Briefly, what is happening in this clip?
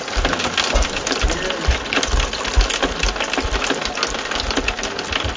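Light rain pattering steadily, with many small drips and scattered soft low thumps.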